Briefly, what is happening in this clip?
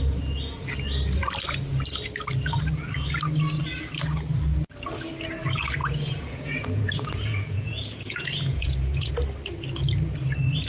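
Water in a shallow plastic basin dripping and splashing lightly as baby monkeys shift and paddle in it: scattered irregular drips and small splashes over a steady low rumble.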